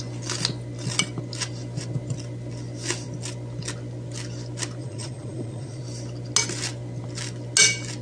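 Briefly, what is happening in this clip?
Crunchy chewing of raw cucumber slices.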